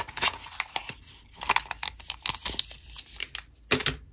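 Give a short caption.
Hands unpacking a Zuru Rainbocorns surprise egg: plastic packaging crinkling and tearing, with irregular clicks and knocks of hard plastic parts.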